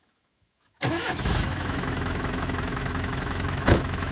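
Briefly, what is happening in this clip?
The four-cylinder diesel engine of an Iveco 75E14 7.5-tonne lorry, running as the lorry drives past and away.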